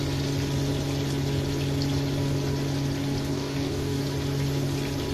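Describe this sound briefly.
A steady low mechanical hum over a hiss, like a small electric motor or pump running.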